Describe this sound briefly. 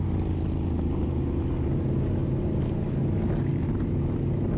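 Yamaha MT-07's parallel-twin engine through an SC Project aftermarket exhaust, riding at steady speed.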